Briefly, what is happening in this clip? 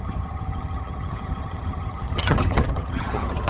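Septic vacuum truck running steadily with a low, even hum. Scattered knocks and clanks of hose and tools being handled come over it.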